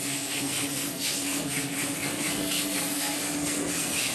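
Nail factory machinery running: a steady mechanical hum under a rapid, uneven metallic clatter of wire nails being worked.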